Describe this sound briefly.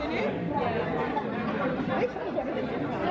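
Many people talking at once: a steady hubbub of overlapping conversation in a busy dining room, with no one voice standing out.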